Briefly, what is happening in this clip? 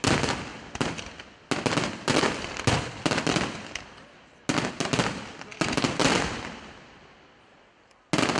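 Aerial fireworks shells bursting in quick volleys, bang after bang with each cluster trailing off in echoes.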